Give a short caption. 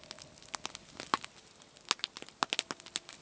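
Log fire crackling.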